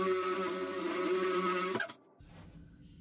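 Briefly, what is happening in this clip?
Cordless drill boring holes through a plywood wall, the starter holes for cutting an opening. It makes two steady-speed runs.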